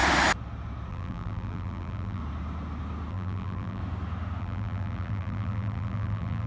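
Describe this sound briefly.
Two trains passing at speed, in two separate takes. Each builds to a loud rush of wheels on rails as it goes by, the first with rapid clicks at its loudest.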